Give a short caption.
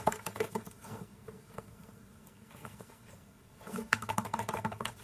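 Cats' paws scrabbling and batting against a cardboard box, in bursts of quick scratching taps and knocks on the cardboard.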